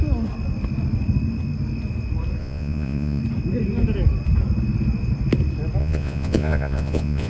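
Low, steady rumbling background noise with a thin, steady high tone over it, faint distant voices, and a few sharp knocks in the second half.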